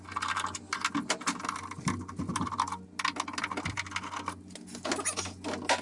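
Rapid, irregular small metallic clicks and rattles of a screwdriver working on the lock and handle mechanism inside a classic Mini's steel front door.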